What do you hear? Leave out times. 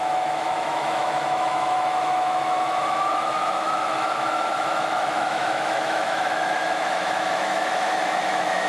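1959 Voest engine lathe's variable-speed pulley drive running on a newly fitted, cut-down belt, with a steady whine.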